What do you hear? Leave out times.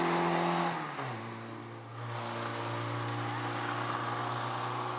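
Polski Fiat 125p rally car's four-cylinder petrol engine revving hard as the car drives past at speed. The engine note drops and climbs again several times, with brief dips in loudness between passes.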